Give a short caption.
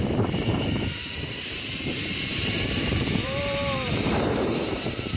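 Wind rushing over the microphone of a camera carried by a rider speeding down a zip line, with the tandem pulley running along the steel cable.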